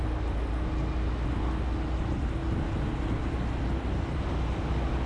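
Motorcycle cruising steadily at road speed, picked up by a camera mounted on the bike: steady wind rush over a low engine drone, with a faint constant hum.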